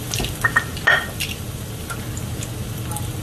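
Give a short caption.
Cabbage-and-egg fritter frying in a nonstick pan with a low steady sizzle, while a metal spatula knocks and scrapes against the pan a few times.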